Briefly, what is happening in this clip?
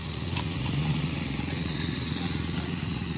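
A vehicle engine running steadily, a low even drone, with a thin high steady tone above it.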